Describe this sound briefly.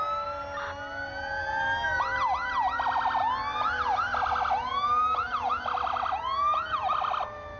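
Fire engine sirens sounding: a long wail that falls and rises.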